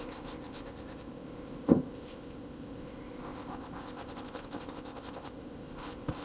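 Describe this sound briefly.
Soft chalk pastel stick scratching and rubbing faintly across toned paper as a stem is drawn in, with a few light knocks.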